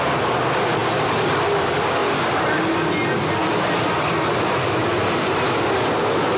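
A pack of dirt late model race cars running at speed, their crate V8 engines blending into one steady, continuous engine noise.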